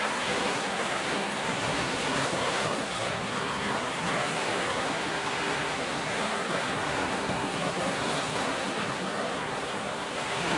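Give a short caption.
Small ocean waves breaking and washing up a sandy beach in a steady rush of surf.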